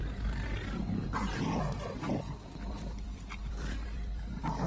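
Big cat snarling and growling, harsh and rough, swelling about one and a half seconds in and again near the end.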